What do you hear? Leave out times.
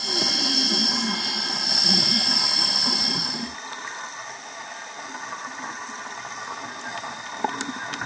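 Scuba diving heard underwater: a diver breathing through a regulator.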